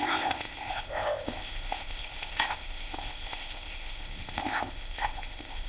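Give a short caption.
Chopped cashews, almonds and raisins sizzling steadily in ghee in a non-stick pan on low-medium heat, while a steel spoon stirs and scrapes them. The spoon makes frequent light clicks against the pan, with three sharper clinks scattered through.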